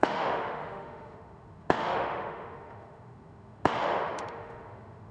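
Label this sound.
gunshot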